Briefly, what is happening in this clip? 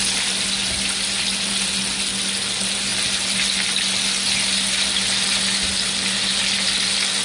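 Breaded chicken wings deep-frying in a wok of hot oil: a steady, dense sizzle of bubbling oil as the coating crisps. A faint low hum runs underneath.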